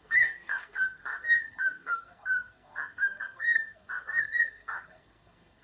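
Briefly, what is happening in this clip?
Cockatiel singing.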